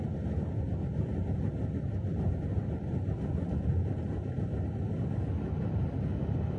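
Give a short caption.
Steady low rumble of tyre and engine noise heard from inside a vehicle cruising at highway speed.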